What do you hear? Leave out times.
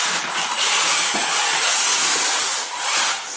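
Combat robot's electric drive motors and wheels running on a tiled floor.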